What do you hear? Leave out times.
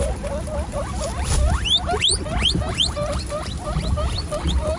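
Guinea pigs foraging in bamboo leaves and hay: rustling and chewing.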